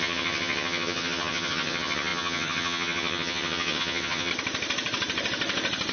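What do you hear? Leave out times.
An engine running steadily with a fast, even beat, while sand slurry from the suction pipe pours into a dump truck bed and water runs off it.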